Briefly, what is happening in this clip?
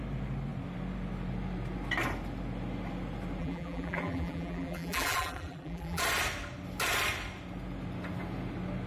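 Excavator's diesel engine running steadily while its newly installed hydraulic breaker is test-fired: a sharp knock.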